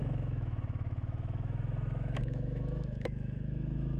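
Motorcycle engine running steadily as the bike rides slowly along, with two sharp clacks about a second apart midway.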